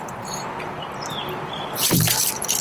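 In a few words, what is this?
lure impact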